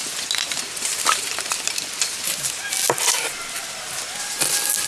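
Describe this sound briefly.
Dry onion skins crinkling and tearing as onions are peeled by hand, with scattered knife knocks on a wooden cutting board. Hens cluck faintly now and then.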